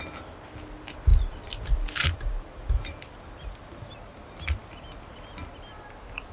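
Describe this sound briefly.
Hands breaking open spiky horse chestnut husks and picking through the split shells in a glass bowl.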